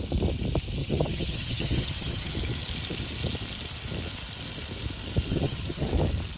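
Strong gusty wind buffeting the microphone, a deep uneven rumble with irregular thumps, under a steady high hiss that fades near the end.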